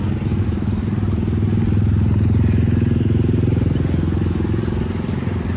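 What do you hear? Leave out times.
Road traffic with vehicle engines running past.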